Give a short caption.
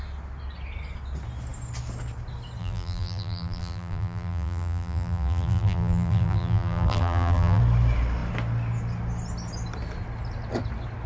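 A few sharp clicks as a hex key and the loop-handle clamp are worked on a Stihl HLA 56 hedge trimmer's aluminium shaft.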